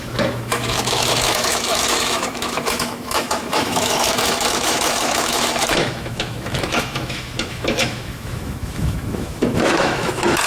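Plastic cover of an electrode steam humidifier being unfastened and lifted off: a run of irregular clicks, knocks and rattles, with the loudest knocks near the end.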